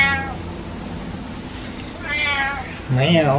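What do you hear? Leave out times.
Domestic cat giving three short meows.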